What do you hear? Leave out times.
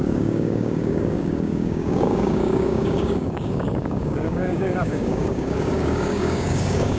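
Yamaha motor scooter riding along in traffic: its small engine running steadily under way, with wind noise on the microphone and other motorcycles and cars around.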